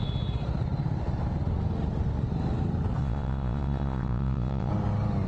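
Motorcycle engines running at low speed and idling close by, a steady low, pulsing rumble. About four and a half seconds in, an engine's pitch rises and falls.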